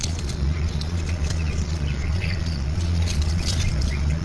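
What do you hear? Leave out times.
Outdoor ambience: a steady low rumble with scattered faint clicks and crackles.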